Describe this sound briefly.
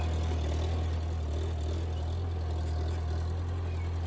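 Heavy diesel engine of earthmoving machinery running steadily with a deep, even hum.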